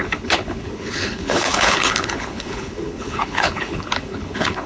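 Paper rustling as the release-paper cover on a diamond painting canvas is lifted and smoothed by hand, with a few short crackles about half a second in, near two seconds and past three and a half seconds.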